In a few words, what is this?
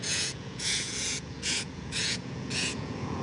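spray can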